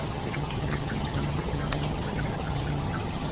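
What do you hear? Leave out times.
Steady rain falling, made of many close individual drop hits that sound as fine, sharp ticks over an even hiss. A few louder single drop hits stand out.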